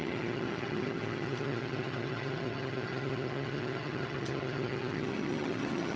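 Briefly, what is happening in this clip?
John Deere combine running: a loud, steady mechanical drone with a constant hum, and a few faint sharp ticks.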